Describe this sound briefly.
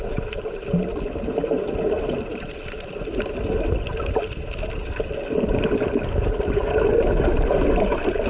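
Water sloshing and gurgling, with scattered small clicks and crackles throughout.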